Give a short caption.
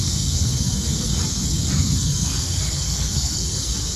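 Cicadas calling in chorus: a steady, high, even buzz, with a low rumble underneath.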